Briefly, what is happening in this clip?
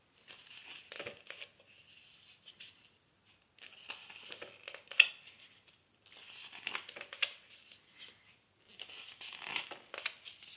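Pages of a large illustrated book being turned by hand.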